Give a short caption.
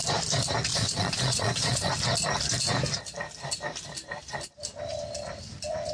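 Stone roller rocked back and forth on a flat grinding stone (shil-nora), crushing a paste of boiled cauliflower leaves with garlic, green chillies and coriander.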